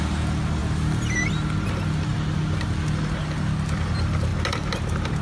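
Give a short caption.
Plastic tricycle wheels rolling over a concrete sidewalk: a steady low rumble.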